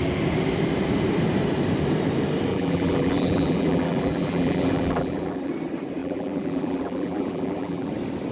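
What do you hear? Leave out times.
Metro train running along an underground station platform.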